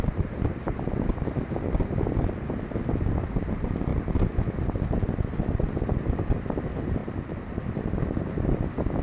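Indoor skydiving vertical wind tunnel running: a steady rush of high-speed air through the flight chamber, buffeting the microphone with a low, fluttering rumble.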